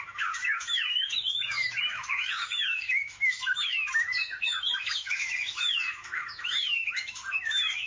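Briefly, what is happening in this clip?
White-rumped shama singing.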